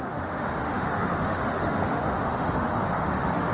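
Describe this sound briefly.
Steady outdoor background rumble of distant machinery and traffic.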